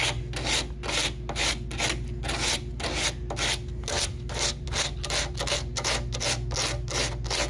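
Hand sanding with a folded sheet of sandpaper on a car door panel: quick, even back-and-forth strokes, about three a second, with a steady low hum beneath.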